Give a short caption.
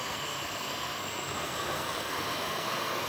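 Jet turbine engine mounted on a fire truck running at a steady loud rush with a high turbine whine.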